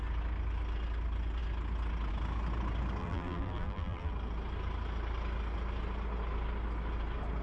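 Heavy truck's diesel engine idling steadily, with a thin steady whine over the low engine sound.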